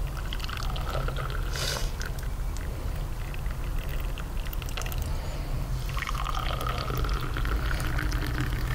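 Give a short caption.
Liquid being poured into a vessel in a few separate pours, its pitch rising as it fills, over a steady low hum.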